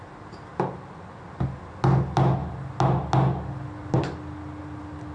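A mallet knocking a hand tool down through leather onto a white punching board to punch holes: about seven sharp strikes, several in quick pairs, then two lighter taps near the end.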